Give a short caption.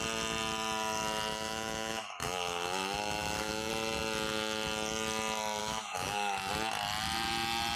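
Two-stroke chainsaw running at high revs, ripping lengthwise along a large acacia log. Its pitch sags and recovers as the chain loads up in the cut.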